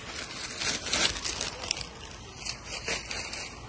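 Plastic carrier bag rustling and crinkling as it is lifted out of a wire shopping trolley, with several short scrapes and knocks.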